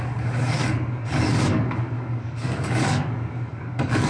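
Metal ceiling return-air grille panel being pushed and pressed up into its frame, giving several scraping, rubbing strokes about a second apart, the loudest about one and a half seconds in, as its stubborn clips refuse to catch. A steady low hum sits underneath.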